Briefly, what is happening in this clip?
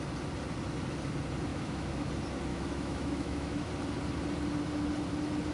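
Ashok Leyland bus's diesel engine and drivetrain running under way over road noise.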